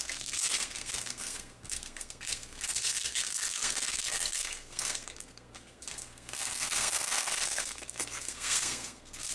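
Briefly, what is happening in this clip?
Foil trading-card pack wrappers being torn open and crinkled by hands in nitrile gloves, in irregular crackling bursts.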